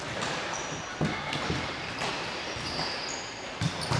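Futsal ball being kicked and bouncing on a hard court, a few sharp thuds echoing in a large sports hall: one about a second in, another shortly after, and two close together near the end. Short high squeaks of shoes on the court come in between.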